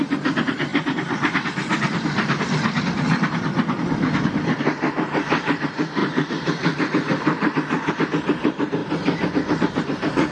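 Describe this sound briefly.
Former GWR 0-6-0 pannier tank steam locomotive No. 6430 working hard: a rapid, even beat of chuffs from its exhaust that runs on steadily.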